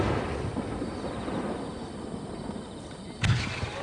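Aerial firework shells. The rumbling echo of a shell burst dies away; then, about three and a half seconds in, one sharp bang rings out and echoes.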